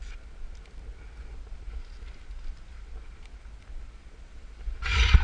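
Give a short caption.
Wind and handling noise on a body-worn camera during a rappel.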